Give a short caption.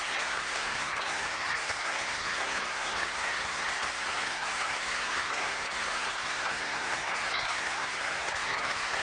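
Sustained applause from a chamber full of standing parliament members clapping steadily, without a break or a swell.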